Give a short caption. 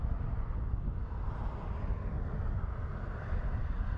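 Boeing 787-9 Dreamliner's Rolls-Royce Trent 1000 jet engines running at low taxi power, a steady rushing sound, with wind rumbling on the microphone.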